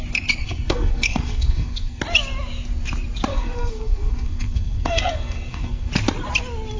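Tennis rally: a racket strikes the ball about six times, roughly every second and a half, and each shot is followed by a player's drawn-out grunt that falls in pitch. A steady low rumble runs underneath.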